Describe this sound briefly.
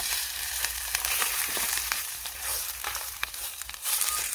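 Slices of Lorne sausage sizzling in hot oil in a frying pan over a wood-fired twig stove.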